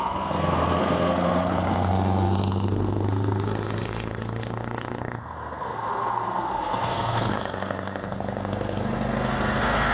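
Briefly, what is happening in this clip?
Scania R580 truck with a livestock trailer driving by, its V8 diesel engine running with a low hum whose pitch shifts as it approaches and passes, over steady road and tyre rush.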